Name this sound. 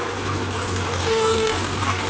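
bulldozer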